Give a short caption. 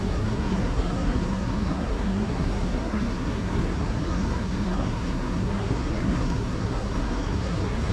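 Light aircraft's piston engine and propeller running at a steady drone, with steady low tones throughout.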